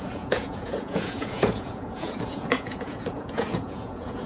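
Cardboard being handled and pulled apart by hand: faint scraping and rubbing with scattered light clicks and knocks as a tight-fitting box is worked open.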